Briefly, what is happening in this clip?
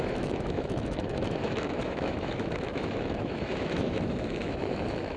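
Airflow buffeting the camera microphone in paraglider flight: a loud, steady rush of wind noise.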